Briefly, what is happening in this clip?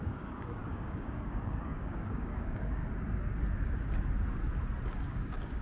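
Steady outdoor street noise: a low rumble of traffic, with a few faint ticks.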